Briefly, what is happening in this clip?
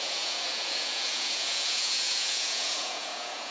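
N700 series Shinkansen train departing, its cars rolling past with a steady high rushing hiss as it gathers speed.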